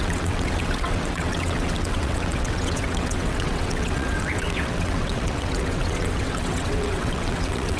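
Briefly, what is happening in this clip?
Shallow rocky stream flowing and splashing over stones in a small cascade: a steady, even rush of water.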